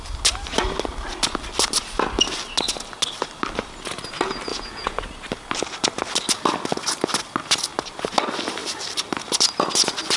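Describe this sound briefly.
Tennis rally: sharp pops of racket strings striking the ball, ball bounces on the hard court, and quick footsteps of the players.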